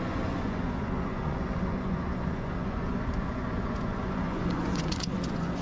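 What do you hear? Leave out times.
A heavy tow truck's engine runs steadily, with occasional shifts in pitch. Over it, steel rigging chain and a grab hook clink and rattle now and then as they are handled.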